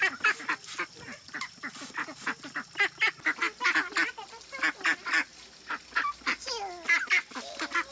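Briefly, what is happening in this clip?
White domestic ducks quacking in quick runs of short calls, several runs one after another.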